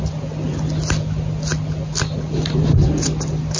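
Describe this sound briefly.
Small scissors snipping the tag ends of PVA tape tied around a PVA bag of pellets: a handful of faint, separate snips, over a faint steady hum.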